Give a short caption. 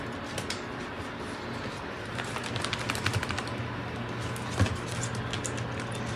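American Staffordshire terrier puppies' claws clicking and skittering on a hardwood floor in quick bursts as they wrestle.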